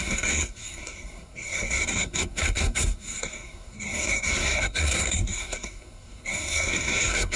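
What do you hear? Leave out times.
Steel chisel blade being sharpened, rubbed back and forth against an abrasive in bouts of rapid scraping strokes with short pauses between them.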